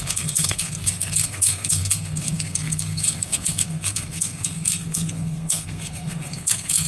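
Oiled hands rolling and pressing a ball of soft bread dough between the palms, making irregular sticky smacking clicks several times a second, with a steady low hum underneath.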